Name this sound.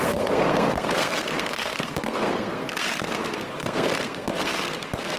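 fireworks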